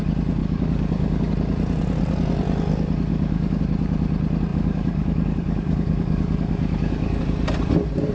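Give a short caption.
Yamaha R1's inline-four engine idling steadily.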